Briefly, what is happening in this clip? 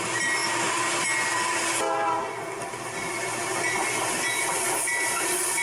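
Diesel freight locomotive horns sounding a chord of several steady notes over the noise of passing freight cars.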